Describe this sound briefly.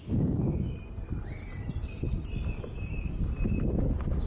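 Woodland birds chirping and singing over the low rumble and wind buffeting of an electric unicycle ride along a bumpy dirt trail.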